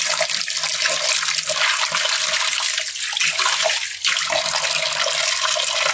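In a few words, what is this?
water tap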